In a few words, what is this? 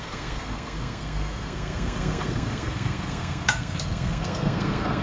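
vehicle engine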